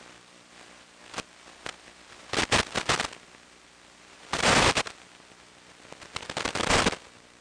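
Crackling radio static on the audio of an analog FPV video receiver: a few sharp clicks, then three louder crackly bursts of half a second to a second each over a steady hiss and hum.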